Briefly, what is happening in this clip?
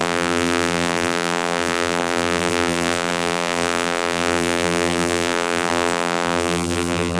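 Loud, steady rush of slipstream wind at the open door of a skydiving aircraft in flight, buffeting the microphone.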